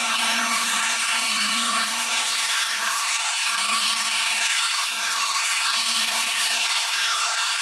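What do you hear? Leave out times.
Electric die grinder running steadily with a diamond-coated carbide stud sharpening bit, grinding the carbide tip of a snowmobile track stud. It makes a constant motor whine.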